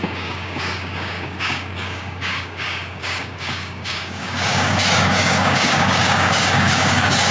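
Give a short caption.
Tobu Railway C11 tank steam locomotive working a train.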